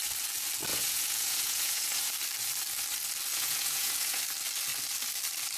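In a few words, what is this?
frying food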